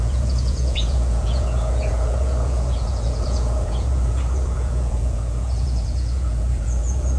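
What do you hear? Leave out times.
Small songbirds chirping in short scattered high calls, two of them quick falling chirps.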